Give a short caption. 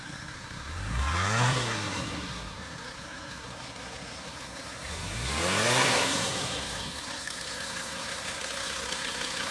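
A 1982 Mercedes-Benz 300SD's 3.0-litre five-cylinder OM617 turbodiesel idling steadily.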